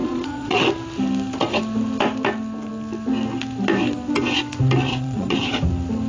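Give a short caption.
A metal spatula scrapes and knocks against a wok as thick, nearly dry rendang is stirred and fried, with irregular strokes over a steady sizzle.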